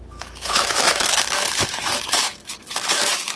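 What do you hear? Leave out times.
Plastic cling film crinkling as it is peeled off a glass bowl by hand. It comes in two spells.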